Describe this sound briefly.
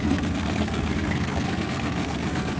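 Old car's engine running steadily just after a cold start on the choke.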